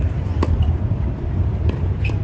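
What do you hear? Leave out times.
Tennis balls being struck by rackets and bouncing on a hard court during a practice rally.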